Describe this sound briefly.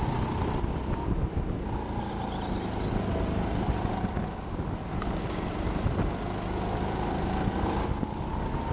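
Racing kart's motor running under race load, its pitch rising and falling again and again as the kart speeds up and slows, over constant tyre and track noise.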